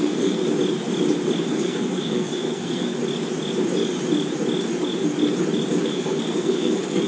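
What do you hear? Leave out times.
Crickets chirping in a steady, even pulsing rhythm over a low, even rush of steady rain falling on trees and lawn.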